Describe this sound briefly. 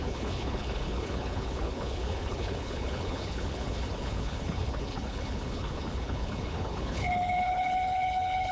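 Narrow-gauge steam train running with a steady rumble.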